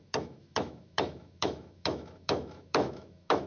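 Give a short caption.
Hammer driving 1.5-inch galvanized siding nails through siding into a wooden door frame.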